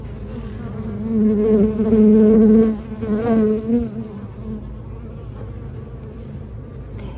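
Honeybees buzzing at an open hive. About one and a half seconds in, one bee's wavering hum grows loud for a couple of seconds, then fades back into the colony's low background buzz.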